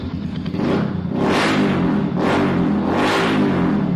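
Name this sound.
motorcycle exhaust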